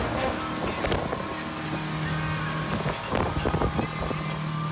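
A 200-horsepower motorboat engine running steadily at cruising speed, its hum clearer from about one and a half seconds in, under wind on the microphone and rushing water. There are a few thumps near the middle.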